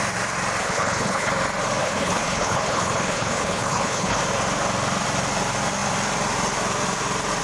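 Homemade sawmill running steadily: an engine's even drone with a constant mechanical noise over it.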